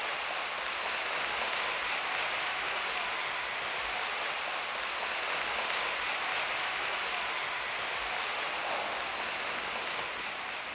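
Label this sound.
crowd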